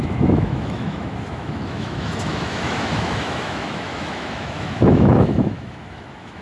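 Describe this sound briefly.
Wind buffeting the microphone in repeated loud gusts, over a steady rush of small surf breaking on a sandy beach.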